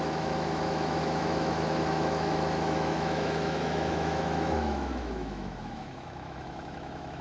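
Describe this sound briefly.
Compact tractor's diesel engine at raised throttle, turning a PTO post hole auger grinding into hard, dry clay.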